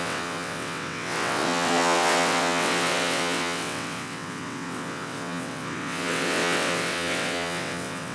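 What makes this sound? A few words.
waves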